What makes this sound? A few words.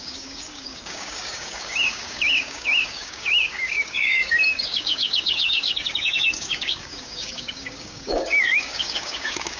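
bird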